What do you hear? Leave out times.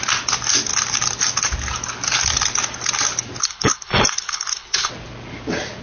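Plastic Rubik's cube being turned quickly by hand.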